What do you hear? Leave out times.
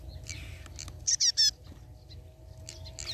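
Songbirds calling.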